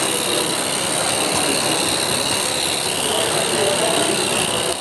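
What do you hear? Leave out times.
Small garden-scale live-steam locomotive running under steam, a steady hissing mechanical noise.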